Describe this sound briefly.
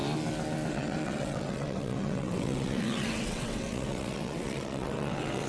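Several street motorcycles revving and riding past close by, their engine pitch rising and falling over and over as they accelerate.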